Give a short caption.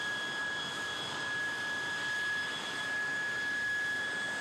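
De Havilland Goblin jet engine of a Vampire trainer running at low power on the ground: a steady high whine over an even rushing noise.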